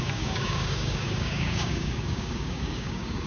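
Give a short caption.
Steady low rumble of street traffic with no clear single event.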